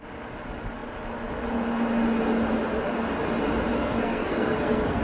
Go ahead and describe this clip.
Sound effects > Vehicles
A Tram passes by
Tram, Passing